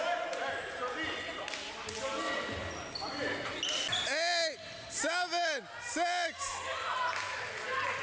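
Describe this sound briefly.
Live gym sound of a basketball game: a basketball bouncing on the hardwood court amid indistinct players' voices, echoing in the large hall.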